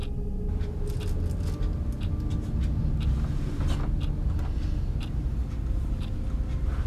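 A steady low rumble with many short ticks and clicks scattered irregularly through it.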